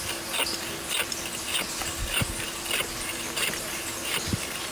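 Hand ice saw cutting through sea ice: a steady rhythm of short crunching strokes, a little under two a second.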